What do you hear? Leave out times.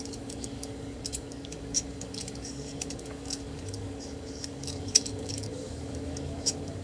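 Small knife and vegetable peeler paring a golden kiwi on a wooden cutting board.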